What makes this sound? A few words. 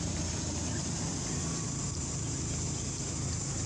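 vehicle engine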